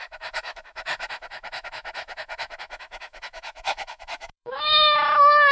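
A dog panting rapidly, then a cat giving one long meow about four and a half seconds in. The meow is the loudest sound, and its pitch drops as it ends.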